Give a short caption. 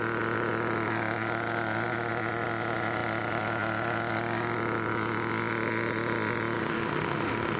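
Traxxas 2.5 nitro engine in a T-Maxx RC truck idling steadily with a high buzzing note.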